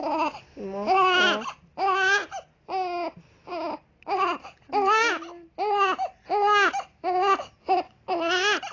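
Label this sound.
baby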